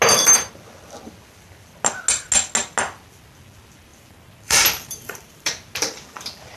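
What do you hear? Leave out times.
Flintknapping a Georgetown flint biface: a tool scraped back and forth along the flint's edge in several long scraping strokes, abrading the edge to prepare platforms.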